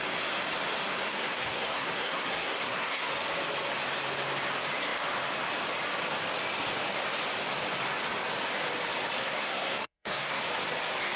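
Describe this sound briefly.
Cheese-packaging line machinery and conveyor running, a steady, dense mechanical noise without a clear rhythm.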